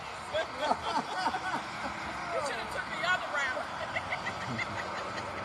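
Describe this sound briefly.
Scattered, indistinct chatter and laughter from a small group of people, over a steady hum of traffic on the road.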